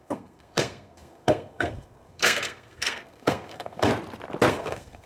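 A quick series of about ten sharp thunks, roughly one every half second: fire-starting supplies (wood chunks, paper, bottles, charcoal bags, a metal chimney starter) being set down one after another on a wooden tabletop.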